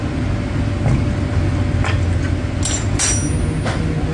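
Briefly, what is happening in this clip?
A handful of sharp metal clinks and taps as an Allen key works the bolts of a Royal Enfield clutch cover and the cover is handled, over a steady low hum. The sharpest clink.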